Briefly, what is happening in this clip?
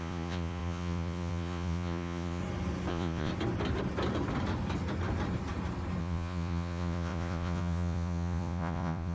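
Caterpillar 320E excavator's diesel engine running steadily while the machine crawls through deep mud.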